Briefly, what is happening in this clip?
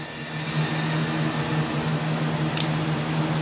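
Graphite pencil strokes on drawing paper: a few short scratchy strokes.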